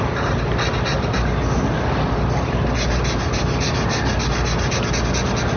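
A writing utensil scratching quickly back and forth on paper. The strokes are faint and come thick and fast from about two and a half seconds in.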